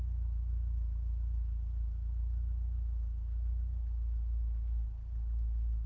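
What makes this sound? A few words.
car engine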